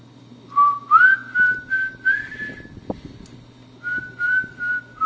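A person whistling a tune in two short phrases of held notes, with a brief gap between them. A light click of small metal parts falls in the gap.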